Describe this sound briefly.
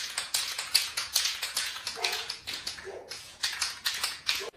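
Aerosol spray can of primer hissing as it is sprayed, in long passes.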